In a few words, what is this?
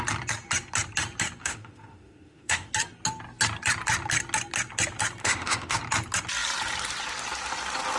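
frying eggs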